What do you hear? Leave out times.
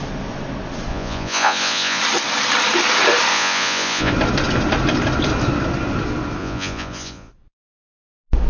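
Food frying and sizzling in a hot pan.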